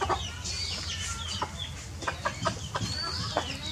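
Chickens clucking, with short high chirps scattered through, over a steady low hum.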